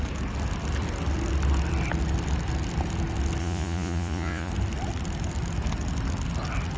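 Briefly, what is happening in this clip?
Steady low rumble of street traffic, motorbikes and cars.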